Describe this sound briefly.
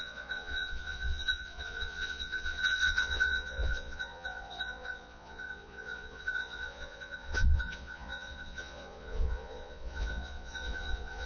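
Bells on the collars of petit basset griffon vendéen hounds ringing steadily as the dogs hunt through the cover. The hounds give tongue now and then, and a few low thumps are heard.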